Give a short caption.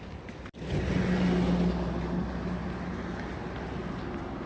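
Highway traffic at the roadside.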